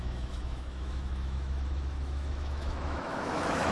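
Car running with a steady low hum, then the rush of the car driving by, growing louder toward the end.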